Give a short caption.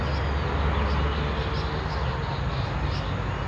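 Outdoor background of insects chirping in short, repeated high notes over a steady low rumble.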